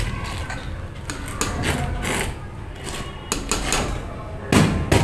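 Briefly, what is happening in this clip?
Scattered light clicks and taps of kitchen handling, about eight of them.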